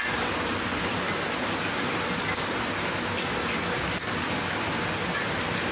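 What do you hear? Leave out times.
Steady rain shower hissing.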